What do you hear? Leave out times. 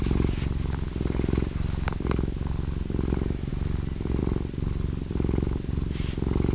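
Domestic cat purring steadily at close range.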